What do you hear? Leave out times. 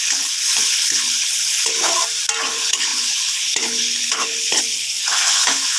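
Shucked oysters sizzling in hot oil in a metal pan, with a metal spoon scraping and clinking against the pan as they are stirred.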